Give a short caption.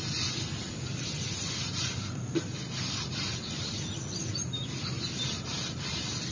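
Water from a garden hose running into a metal cooking pot and being tipped out as the pot is rinsed, with rubbing against the metal.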